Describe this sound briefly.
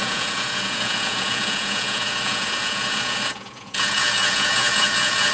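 Cincinnati 1808G power shear running under power.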